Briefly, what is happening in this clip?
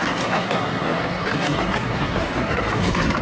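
Miniature railway passenger carriages rolling past, their wheels clicking over the rail joints in a running clickety-clack over a steady rumble.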